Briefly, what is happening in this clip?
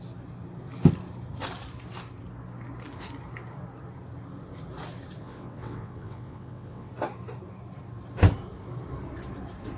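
Handling noises from crepe assembly at a counter: a few sharp knocks and clicks.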